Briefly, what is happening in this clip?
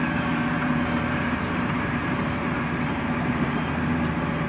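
Diesel engines of Hamm 311D single-drum vibratory rollers running steadily under load as they compact the road subgrade, the nearer machine a padfoot roller.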